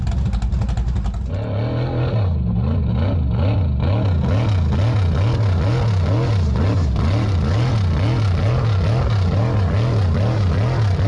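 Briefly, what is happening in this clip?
Large truck engine revving hard under load, with a dense rushing noise over it.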